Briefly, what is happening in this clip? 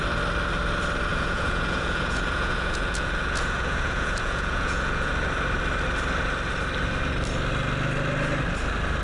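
Ducati XDiavel S's 1262 cc Testastretta L-twin engine running as the motorcycle rides slowly through town in low gear.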